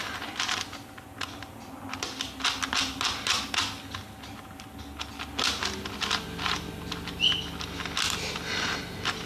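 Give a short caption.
ShengShou Gigaminx puzzle being turned by hand.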